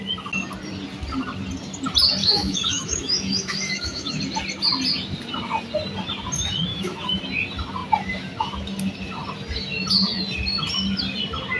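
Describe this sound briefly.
Many small birds chirping and twittering in short high calls, over a steady low hum.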